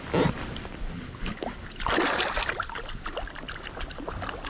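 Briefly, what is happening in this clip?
Knocks, rustles and water splashes around an inflatable rowing boat with oars, in scattered bursts.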